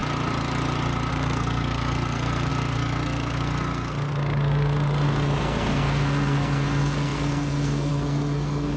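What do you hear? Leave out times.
Briggs & Stratton engine of a Toro TimeMaster walk-behind lawn mower being pull-started: a few rasping yanks of the recoil cord.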